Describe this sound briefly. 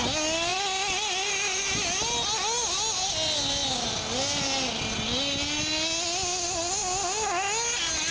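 Nitro RC buggy's small two-stroke glow engine running at high revs, its pitch rising and falling constantly as the throttle is worked; the engine has not yet been tuned.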